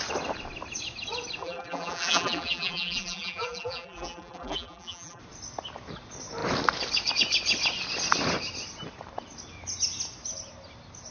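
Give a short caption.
Water thrown from a bucket splashing against a bivvy's freshly Fabsil-proofed fabric and running off.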